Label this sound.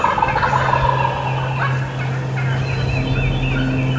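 wild turkey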